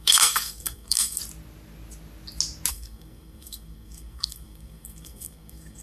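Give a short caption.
Clear slime stretched and squeezed by hand, giving sharp wet pops and crackles: a few loud snaps among many small clicks.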